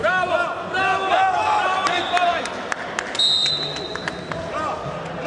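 Wrestling-hall noise: men calling and shouting from the mat side in short bursts throughout, with a short, steady high tone a little after three seconds in.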